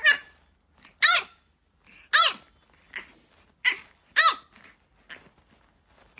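French bulldog puppy barking in a series of about eight short, high-pitched yaps, each rising and falling in pitch, the later ones weaker.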